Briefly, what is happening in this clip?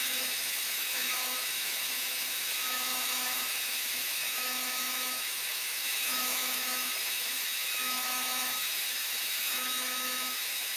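T8 Mini CNC engraving copper-clad PCB with a 0.1 mm, 20-degree engraving bit: the spindle runs steadily with a high whine.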